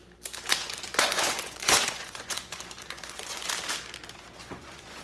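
Clear cellophane wrap being handled around a flower bouquet, crinkling and crackling in irregular bursts. The crinkling is loudest between about a half and one and a half seconds in and fades toward the end.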